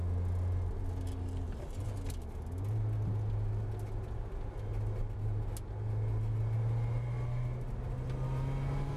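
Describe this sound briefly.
Lotus Exige Cup 260's supercharged 1.8-litre four-cylinder engine, heard from inside the cabin, accelerating hard. Its pitch climbs and drops back at each gear change.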